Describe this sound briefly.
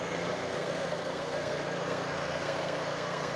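Corn grinding mill running steadily and loudly while grinding dried corn kernels into meal.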